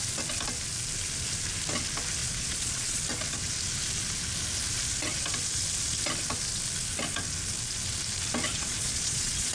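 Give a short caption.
Garlic butter sizzling steadily in a stainless steel pan as two New York strip steaks are basted with a metal spoon, the spoon clicking against the pan now and then.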